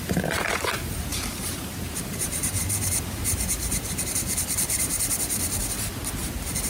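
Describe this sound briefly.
Graphite pencil drawing and shading on paper: faint, soft scratching strokes.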